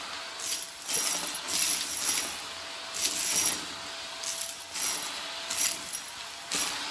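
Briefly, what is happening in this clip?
Vacuum cleaner running and picking up small hard debris from a test mess, which clatters and rattles through it in repeated short bursts, with a faint steady motor tone underneath.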